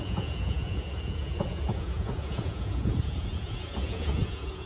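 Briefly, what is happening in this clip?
South Western Railway electric multiple unit passing close on the near line and rumbling on along the platform.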